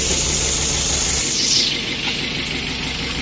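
Daihatsu Gran Max four-cylinder petrol engine idling steadily while misfiring on cylinder 4, whose ignition coil has failed, which makes the engine shake.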